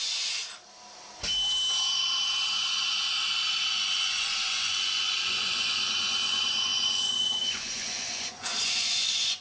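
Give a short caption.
Milling machine working aluminium.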